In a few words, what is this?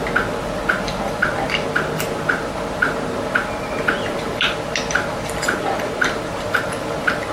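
ticking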